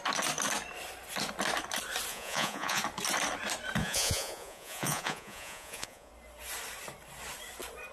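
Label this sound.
pencil case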